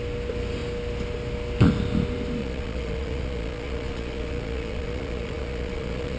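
A faint, steady hum at a single pitch, with one sharp knock about one and a half seconds in.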